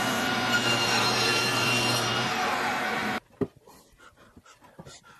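Table saw running and ripping a spruce board: a steady whine with cutting noise that cuts off suddenly about three seconds in. Faint knocks of boards being handled follow.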